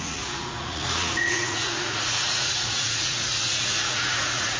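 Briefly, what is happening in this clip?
A workshop machine running: a steady hiss over a low hum.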